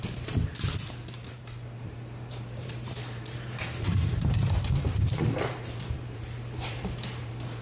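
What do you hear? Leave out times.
Scottish terrier's claws clicking and scrabbling fast on a hardwood floor as it plays with its toys, with a few heavier knocks now and then. A steady low hum runs underneath.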